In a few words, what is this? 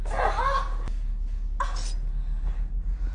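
woman's voice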